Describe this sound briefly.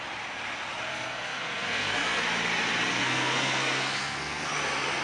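Tractor-trailer concrete mixer truck driving along a street: its engine runs with a low steady note under a dense rush of road noise.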